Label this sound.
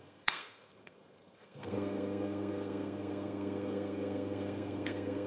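hum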